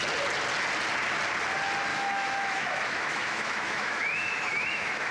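Audience applause bursting out all at once and holding steady, with a few high cheers rising and falling over it.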